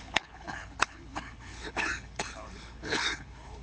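Men laughing in short, breathy bursts, with two sharp clicks in the first second.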